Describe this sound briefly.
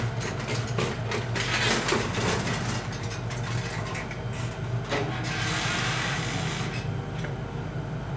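Steady low hum and rumble of crematorium cremator machinery.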